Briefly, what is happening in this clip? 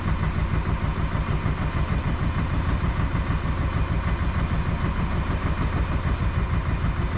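A fishing boat's engine running steadily, with a fast even beat and no change in speed throughout.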